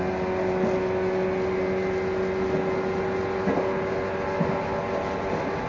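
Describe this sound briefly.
JR 115 series electric multiple unit heard from inside its motor car: the traction motors and gears whine as several steady tones that slowly rise in pitch as the train gathers speed, over the rumble of wheels on rail. A few clicks and knocks come through from the running gear.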